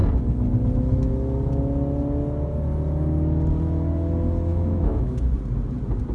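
2017 Mini Cooper JCW's 2.0-litre turbocharged four-cylinder engine and exhaust accelerating, heard from inside the cabin. The engine note climbs steadily in pitch and drops twice, just after the start and about four and a half seconds in, as the car shifts up a gear. After the second shift it runs on at a lower, rougher note.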